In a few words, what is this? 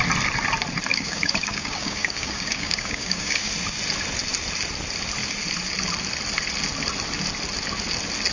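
scuba bubbles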